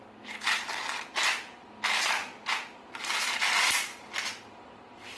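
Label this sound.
chalk line reel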